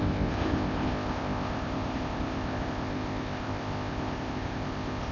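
Diesel train running close by as it pulls out, a loud steady engine drone with a low hum underneath.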